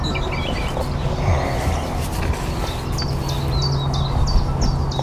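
Small songbirds calling: a few high warbled notes at first, then a run of short repeated high chirps, about three a second, from about three seconds in. A faint steady low hum lies underneath.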